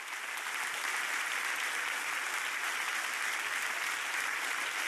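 Large audience applauding steadily, building over the first couple of seconds and then holding.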